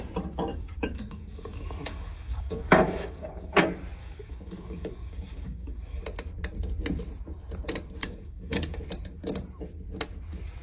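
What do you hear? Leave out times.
Metal fittings of a pop-up waste coupling being handled under a washbasin: scattered clinks and knocks.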